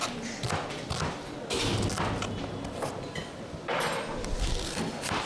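Kitchen knife chopping a red onion on a cutting board: sharp knocks of the blade hitting the board at irregular intervals, about one every half second, with a pause in the middle.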